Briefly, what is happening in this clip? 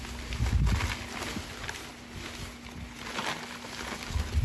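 Crumpled newspaper wrapping rustling and crinkling as it is pulled apart by hand to unwrap a piece of china.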